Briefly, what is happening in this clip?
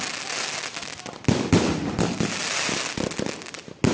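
An 88-shot 50 mm (2-inch) mortar firework cake firing: shells launch and burst in quick succession, a steady stream of loud bangs with a crackling hiss of stars between them.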